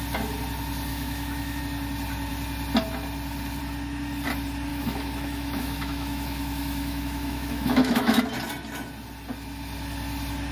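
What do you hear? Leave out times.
Heavy truck-mounted grapple crane's diesel engine running steadily to drive the hydraulics.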